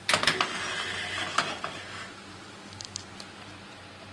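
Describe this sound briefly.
Beetroot sizzling in oil in a frying pan as the pan is moved off the gas burner.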